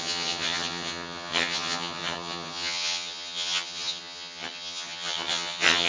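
Leaves rustling and small stems cracking as a sour ear (tai chua) fruit is twisted off its branch by hand: a scatter of small crackles and snaps, loudest about five and a half seconds in.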